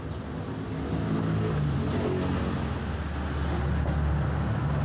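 Road traffic going by: a motor vehicle's engine running with a steady low rumble, swelling about two seconds in and again near the end.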